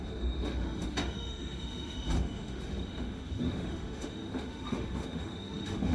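Passenger train coaches running on the rails: a steady low rumble with a high wheel squeal held throughout, and a few sharp clacks from the wheels over the track. The train is approaching a station where it is about to stop.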